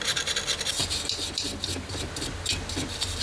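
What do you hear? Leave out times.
A blade scraping dried brown residue off a thin metal camera cover plate.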